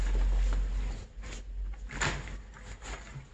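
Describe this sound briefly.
Crocodile leather hides being lifted, shuffled and laid down on a hard worktable: rustling and scraping, with a few thumps.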